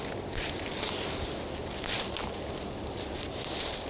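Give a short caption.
Fine dead conifer twigs snapped off by hand, several sharp snaps spread through a faint rustle of needles and branches being handled.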